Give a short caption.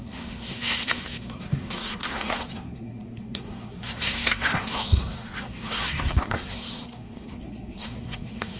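Paper rustling as junk journal pages and loose paper slips are turned over and handled, in a string of short, crisp rustles and flicks, over a faint steady hum.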